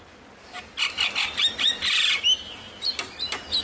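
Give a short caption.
Javan myna singing: long runs of rapid, sharp chattering notes broken by brief pauses.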